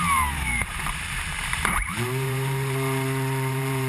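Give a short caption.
Airflow noise over the model glider's nose.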